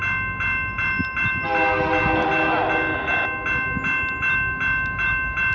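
Grade crossing bell ringing steadily, about two strokes a second. In the middle, the approaching freight train's lead locomotive, a CP SD70ACU, sounds its multi-chime horn once for about two seconds.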